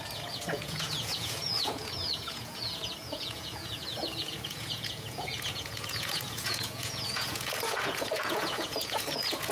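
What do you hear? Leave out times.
Birds chirping.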